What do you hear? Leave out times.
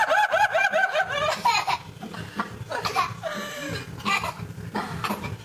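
Laughter.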